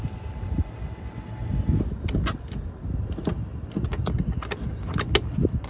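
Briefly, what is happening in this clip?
Power seat motor whirring in separate runs as the seat switch is worked.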